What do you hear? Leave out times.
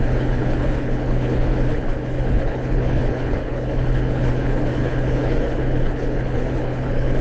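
Honda GL1800 Gold Wing's flat-six engine running at a steady cruise, an even engine hum with constant pitch under rumbling wind on the microphone.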